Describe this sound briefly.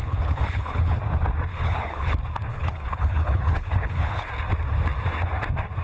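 Water rushing and splashing over a surfboard-mounted action camera while surfing a wave, with a heavy, continuous low rumble of water and wind buffeting the camera.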